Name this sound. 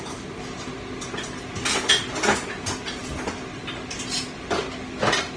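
kitchen utensils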